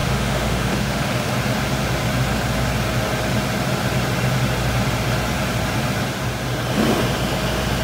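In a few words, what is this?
room tone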